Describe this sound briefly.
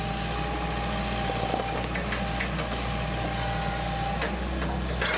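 Hitachi EX100 tracked excavator's diesel engine and hydraulics running under load, with a steady whine. Irregular knocks and scrapes come as the grab attachment swings and digs into the ground.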